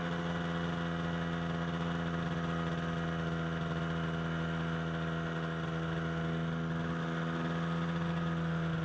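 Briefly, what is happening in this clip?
Light aircraft's piston engine and propeller running at a steady speed, one even engine note that holds its pitch throughout.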